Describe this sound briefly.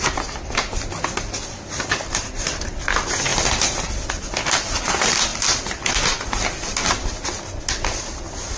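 A sheet of A4 colour paper being folded and creased by hand: irregular rustles and small crackles of the paper.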